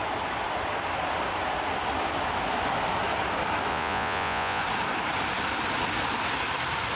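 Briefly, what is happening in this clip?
Blue Angels jets flying over, a continuous jet roar.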